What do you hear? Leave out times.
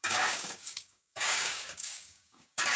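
Metal shovel blade scraping across a hard floor as it scoops loose dirt and rubble.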